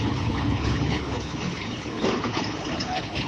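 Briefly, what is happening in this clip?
Passenger train coaches rolling past on the rails as the train pulls out of the station: a steady rumble of wheels on track with light clicks over the rail joints.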